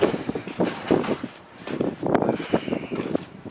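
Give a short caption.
Gusty wind buffeting the microphone in irregular loud bursts, mixed with rustling and knocks from the camera being carried and footsteps.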